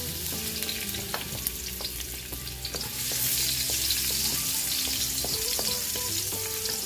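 Minced garlic sizzling in hot cooking oil in a wok as it goes in, the hiss growing louder about three seconds in, while a wooden spatula stirs it with small clicks and scrapes against the pan.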